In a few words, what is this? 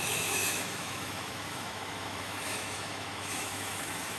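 wood lathe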